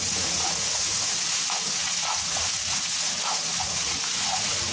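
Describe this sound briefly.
Rice sizzling steadily in a frying pan while it is stirred and tossed with chopsticks, with small scrapes and taps of the chopsticks against the pan. One sharp clack stands out late on.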